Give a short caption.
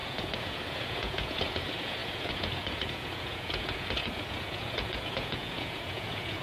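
Model freight train rolling past at speed, its wheels clicking over the rail joints in a clickety-clack, quick runs of sharp clicks over a steady rolling noise.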